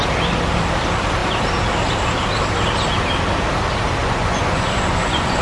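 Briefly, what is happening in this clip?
Steady low background rumble, with faint songbird chirps and calls scattered throughout.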